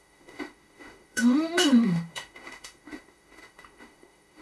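Scattered small clicks and crunches of scorched rice being eaten from a spoon, with one drawn-out 'mmm' of enjoyment about one and a half seconds in, rising then falling in pitch.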